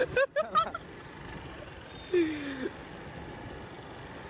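Steady running noise of a moving scooter, with a voice briefly at the start and one short falling cry about halfway through.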